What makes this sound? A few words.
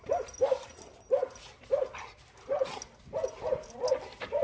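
dog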